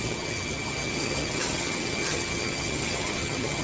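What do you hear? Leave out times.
Steady machine hum and hiss with a thin high whine running through it.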